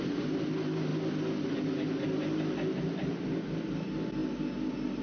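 A workshop machine's motor starting up and then running steadily with a loud rumbling whirr.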